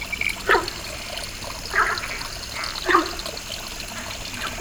三角崙, 魚池鄉五城村, Nantou County - Frogs chirping
Frogs chirping, Sound of water